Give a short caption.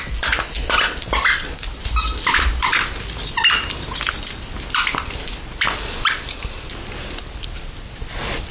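Squeaky plush dog toys squeaking over and over in quick, irregular runs, with scuffling of dogs at play around them.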